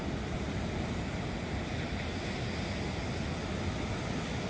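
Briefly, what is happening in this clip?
Rough sea surf breaking and washing up a sandy beach, a steady continuous roar of waves.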